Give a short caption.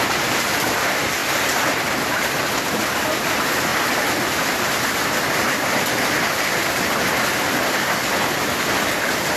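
Hailstorm: heavy rain mixed with hailstones pelting down onto corrugated tin sheeting and the ground, a steady, dense rush of hits.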